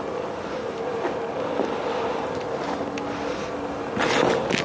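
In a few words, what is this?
footsteps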